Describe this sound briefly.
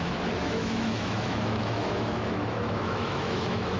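A field of dirt-track Sportsman stock cars with V8 engines (a big-block Mopar and small-block Chevrolets) at race speed around a dirt oval, their engines blending into one steady drone with shifting engine pitches as cars pass.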